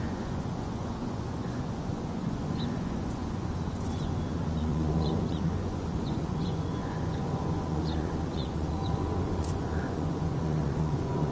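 Steady low hum with faint, short, high chirps scattered through it.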